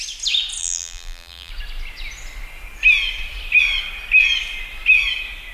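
Birds chirping: scattered short, high chirps, then from about halfway through one call repeated about five times, roughly every three-quarters of a second.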